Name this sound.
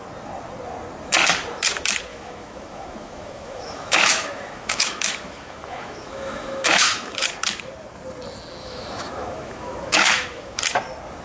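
air pistol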